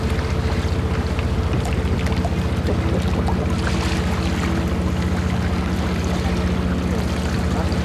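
A motor vessel's engine running steadily, a low hum with a fast, even throb.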